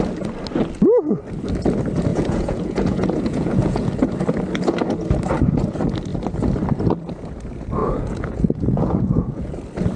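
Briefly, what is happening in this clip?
Enduro mountain bike (Vitus Sommet 29 CRX) clattering down a rocky trail at speed: dense, irregular rattling and knocking from the tyres, chain and frame over loose stones.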